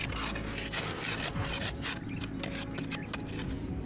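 A hand tool scraping and chipping at hard-packed dry earth, a run of irregular short scrapes and clicks.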